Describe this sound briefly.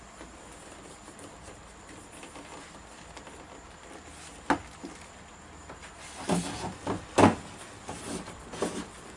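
Plastic-sheathed electrical cable being pulled through holes in wooden wall studs by hand.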